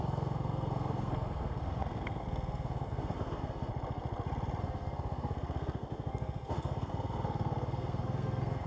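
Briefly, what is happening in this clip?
Motorcycle engine running steadily as the bike rides along at low speed.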